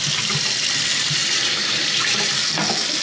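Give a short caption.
Kitchen faucet running steadily into the sink, water poured through to test the drain line after a grease clog was cleared.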